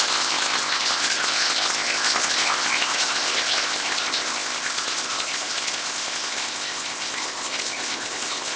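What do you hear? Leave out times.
Stream flowing: a steady rush of running water with many small splashes.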